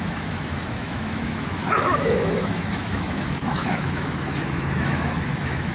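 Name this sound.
dog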